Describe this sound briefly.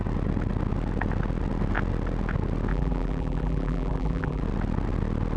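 A Calidus gyroplane's pusher engine throttled back to idle, running steadily under the rush of airflow, heard from inside the cockpit during a gliding descent to land.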